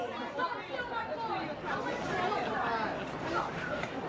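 Indistinct chatter of several voices talking at once, with no single clear speaker.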